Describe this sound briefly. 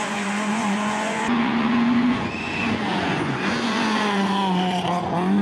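Peugeot 106 16V rally car's four-cylinder engine revving hard on a special stage. The engine note climbs and falls again and again as the car accelerates, shifts gear and lifts for corners. The sound jumps abruptly a few times where one pass cuts to the next.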